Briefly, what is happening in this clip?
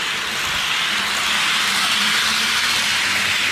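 HO-scale Lima FS ETR 401 Pendolino model train running on the layout's track: a steady electric motor hum with a hissing wheel-on-rail rush.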